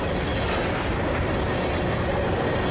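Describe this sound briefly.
Loaded CN grain train of covered hopper cars rolling past, steel wheels rumbling and clacking on the rails, with wheel squeal on curved track that comes and goes as high thin tones.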